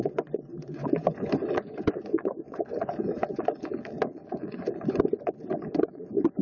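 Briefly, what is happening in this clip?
Underwater sound through a phone's microphone: a dense, continuous crackle of clicks over a muffled low wash.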